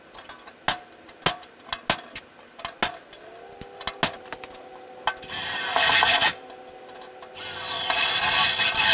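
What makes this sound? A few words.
drill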